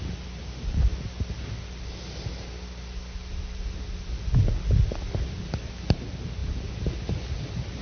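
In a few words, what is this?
room noise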